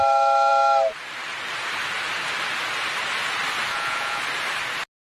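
Steady hiss of rain falling on a paved walkway and courtyard, opened by a held tone lasting about a second; the sound cuts off suddenly about five seconds in.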